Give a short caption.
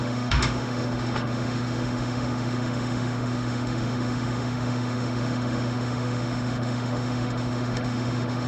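Steady low electrical hum.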